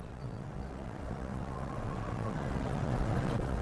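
A steady low hum with a haze of hiss, slowly growing a little louder, in a pause between a man's spoken phrases. A word begins right at the end.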